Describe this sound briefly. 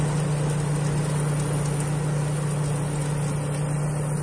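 Thai Seng Yon rice combine harvester running steadily while harvesting, a constant loud mechanical drone with a held low hum and a thin high whine.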